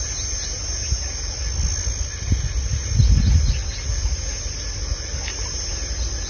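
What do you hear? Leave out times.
Insects chirring in a steady high-pitched drone, over a low rumble, with a few soft thumps.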